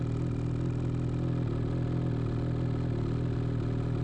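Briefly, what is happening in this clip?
Snowmobile engine idling steadily.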